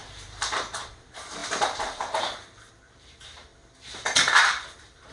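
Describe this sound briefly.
A run of irregular knocks and clatters.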